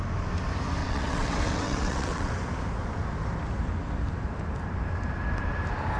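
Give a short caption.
Steady low rumble of vehicle and road noise.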